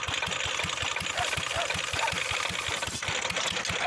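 Stationary engine running steadily, driving a fodder-chopping machine through a flat belt and pulley, with a regular low thud about seven times a second under a clattering mechanical noise.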